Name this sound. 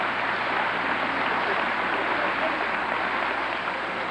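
applause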